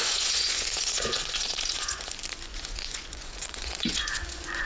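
Charred, dry banana-leaf parcels crackling and crinkling as they are lifted out of the pan, with irregular crackles and clicks.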